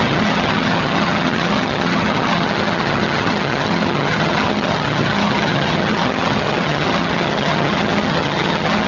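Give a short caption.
The twin Pratt & Whitney R-1830 Twin Wasp radial engines of a Consolidated PBY-5A Catalina, heard inside the cabin in flight. They run at cruise power as a loud, steady drone whose low tones slowly swell and fade.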